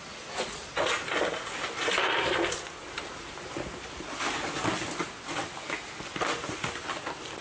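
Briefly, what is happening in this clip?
Irregular metallic clinks, knocks and scrapes from handling an old electric motor's stator and its pulled-out windings, with paper rustling as cardboard is stuffed into the housing.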